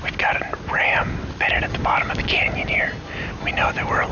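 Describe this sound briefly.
A man speaking in a whisper, close to the microphone, over a low rumble.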